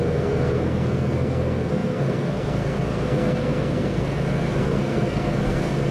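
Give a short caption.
Cummins ISL diesel engine and Allison B400R six-speed automatic transmission of a New Flyer D40LFR transit bus running under way, heard from inside the cabin. The running is steady and loud.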